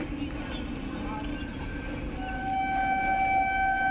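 Horn of an approaching Indian Railways express locomotive, one long steady note that comes in about halfway through and is held to the end, growing louder as the train nears.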